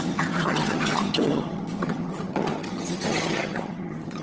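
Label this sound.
plastic toys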